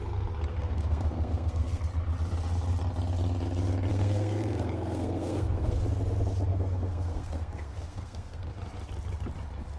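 A motor engine running steadily, its pitch rising for a couple of seconds around the middle before dropping back.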